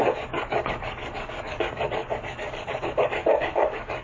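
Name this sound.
sanding block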